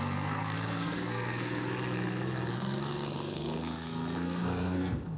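Chevrolet Cavalier engine running under load as the car drives across rough ground, its pitch climbing gradually. The engine is running again after its seized, water-contaminated bottom end had two spun rod bearings replaced.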